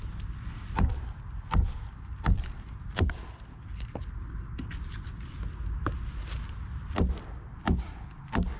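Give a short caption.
Hatchet chopping a dead branch into lengths on the ground.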